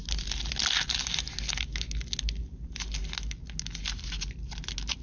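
A foil Donruss Optic trading-card pack, a tamper-resistant wrapper, being torn open and crinkled by hand: a busy run of crackles and rips, loudest about half a second in.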